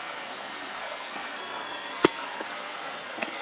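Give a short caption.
Road traffic passing close by: steady tyre and engine noise from cars.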